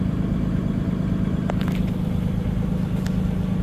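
Cummins B6.7 diesel engine fast-idling at about 1,050 rpm during a forced diesel particulate filter regeneration, a steady drone with a low hum, heard from the driver's seat. The raised idle is normal and required for the regen, so the engine works hard enough to heat the exhaust.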